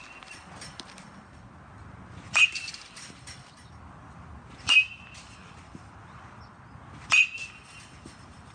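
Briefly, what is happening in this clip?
Metal baseball bat striking balls.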